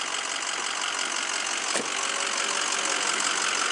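A vehicle engine idling steadily, with a single sharp click about two seconds in.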